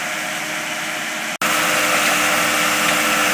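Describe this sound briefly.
Backhoe loader's diesel engine idling steadily with a hum of several held tones, slowly growing louder.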